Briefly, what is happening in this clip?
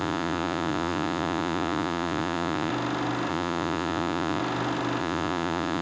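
A 16mm film projector running as the reel plays: a loud, steady mechanical drone with a fixed hum and hiss that does not change.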